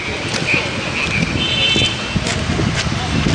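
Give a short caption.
Street background of indistinct voices and passing traffic, with a high, thin tone sounding on and off.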